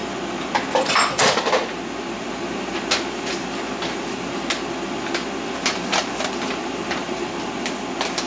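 Steady hum of a Fadal vertical machining center standing idle, with scattered sharp clicks of keys being pressed on its CNC control panel. A louder cluster of knocks comes about half a second in.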